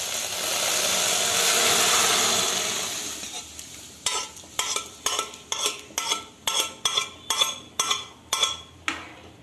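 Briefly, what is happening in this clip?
Boiled moong beans sizzling in a hot metal kadai.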